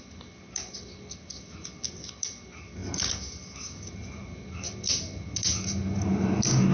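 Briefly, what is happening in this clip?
Sharp little clicks and paper crackles as backing liners are picked and peeled off foam adhesive dimensionals on a cardstock die-cut.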